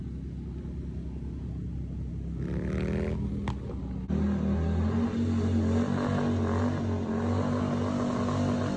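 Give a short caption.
A motor vehicle's engine running steadily while under way.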